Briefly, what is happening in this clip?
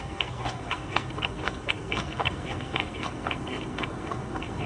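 Close-up chewing of a crispy panko-breaded fish sandwich: a steady run of small crunches and wet mouth clicks.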